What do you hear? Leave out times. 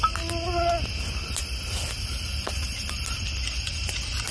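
Campfire crackling with scattered snaps, over a steady high chorus of insects.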